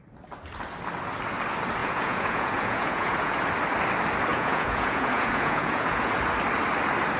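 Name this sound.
applause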